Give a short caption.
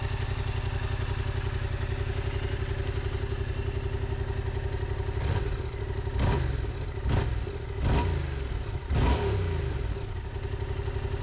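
Yamaha MT-07's 689 cc parallel-twin engine idling steadily through its stock exhaust.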